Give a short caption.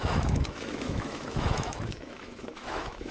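Mountain bike riding fast down a rough, rocky dirt trail: an uneven run of knocks, rattles and low thumps as the bike jolts over rocks and roots, picked up by a camera mounted on the handlebars.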